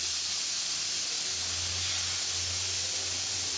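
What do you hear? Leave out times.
Marinated chicken skewers sizzling with a steady hiss on a preheated grill pan over high heat.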